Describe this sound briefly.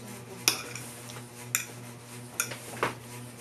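Metal fork clinking against a plate while twirling noodles.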